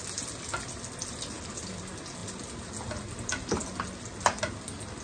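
Oil sizzling steadily in a frying pan, with a few short clicks and scrapes of a metal ice cream scoop working salmon croquette mixture in a bowl.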